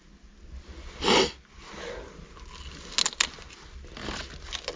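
Someone biting into and chewing a Bavarian pretzel that is a little bit frozen: a short rustling burst about a second in, then a few sharp crunches and some crinkling.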